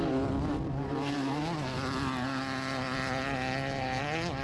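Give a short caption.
Off-road race buggies and a race truck passing at speed on a dirt course, their engines revving up and down as they go.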